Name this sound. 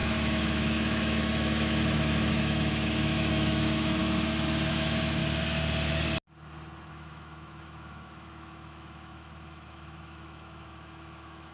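vehicle engine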